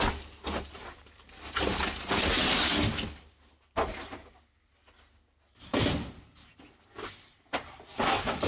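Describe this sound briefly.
A cardboard box and a QuietCool whole house fan's foil-wrapped insulated flexible duct being handled and pulled out. It comes as bursts of rustling and crinkling separated by short silences.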